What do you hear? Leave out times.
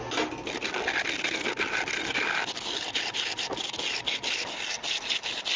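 A turning tool cutting a spinning wood blank on a wood lathe, a continuous rasping scrape of shavings coming off.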